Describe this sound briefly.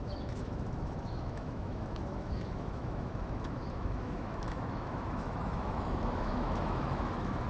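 Street ambience on foot: a steady low traffic rumble with light, regular footsteps.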